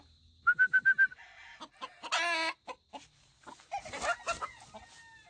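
Young gamecock clucking: a run of five quick, even clucks about a second in, then a short, loud squawk-like call a little after two seconds, and more calls around four seconds in.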